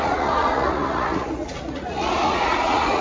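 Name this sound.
children's choir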